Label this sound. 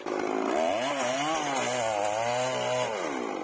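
chainsaw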